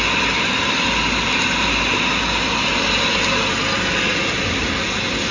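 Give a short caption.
Hot oil sizzling steadily in a large kadai as a batch of batter balls deep-fries.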